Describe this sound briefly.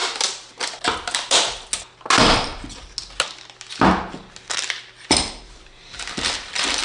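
Clear plastic packaging and small plastic parts bags crinkling, tearing and rustling as they are opened by hand, in irregular spells with quiet gaps. Several sharp knocks of parts being set down on a wooden table.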